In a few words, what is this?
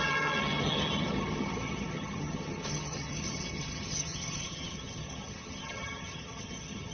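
car horn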